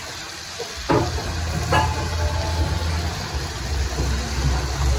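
Steady faint hiss of food cooking on the stove, with two light knocks about one and two seconds in.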